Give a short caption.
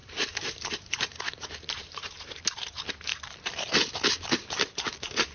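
Metal scraper crunching and scraping through thick frost built up on a freezer's walls, in a quick, uneven run of strokes. Now and then a plastic bag crinkles as chunks of frost are put into it.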